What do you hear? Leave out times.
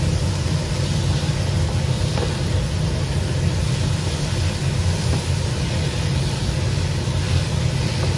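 Shallots and chillies frying in oil in a pan, sizzling steadily as a wooden spatula stirs them, over a steady low hum.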